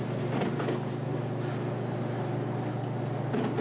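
A loud, steady low mechanical hum with faint voices in the background.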